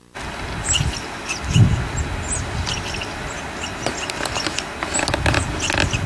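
Outdoor handling noise from a handheld camcorder as its operator moves over rocky, brushy mountain ground: low thumps of footsteps and scattered crackles and clicks of twigs and brush. There is a short gap of silence just after the start, where the recording cuts.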